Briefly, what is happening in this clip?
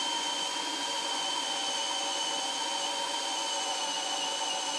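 Hilti 22V brushless hammer drill running on speed one, boring a 1.5-inch self-feed bit into a thick wooden post under heavy load.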